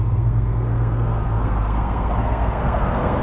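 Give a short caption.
Street traffic: a car driving past.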